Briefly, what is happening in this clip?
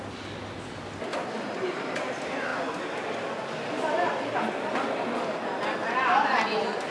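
Indistinct chatter of many people talking at once in a large hall.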